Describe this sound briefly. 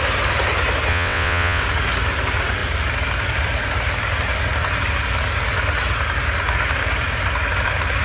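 HO scale model trains running on track: a steady whir of small motors and wheels on rail.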